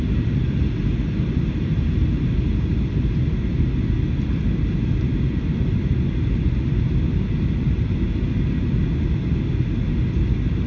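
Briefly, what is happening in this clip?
Steady low rumble of an Airbus A321's cabin on descent, engine and airflow noise heard from a seat behind the wing, with a faint steady whine above it.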